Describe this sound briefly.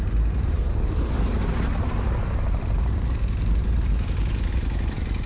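Ducati Panigale V4 Speciale's V4 engine running as the bike rides along at speed, with wind rush on the microphone.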